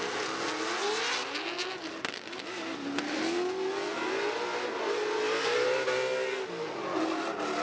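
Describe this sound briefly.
Drift cars' engines revving up and down over and over, several at once.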